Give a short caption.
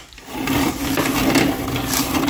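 Small electric pencil sharpener running and grinding a pencil to a point.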